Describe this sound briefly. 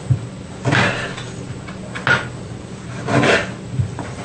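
Kitchen knife cutting a tomato on a plastic cutting board.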